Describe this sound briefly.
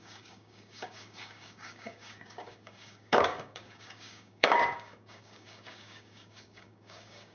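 A spoon clinks sharply a few times as seasoning is sprinkled from a small glass.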